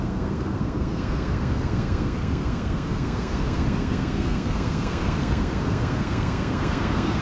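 Wind buffeting the microphone: a loud, steady rush, heaviest in the low end.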